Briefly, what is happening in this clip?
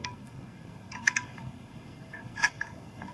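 Scattered small metal clicks and ticks of needle-nose pliers working the spade terminals and capacitor lead of a woofer.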